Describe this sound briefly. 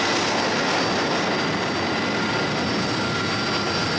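Boeing 747SP's four jet engines whining steadily at taxi power, several high whistling tones held throughout.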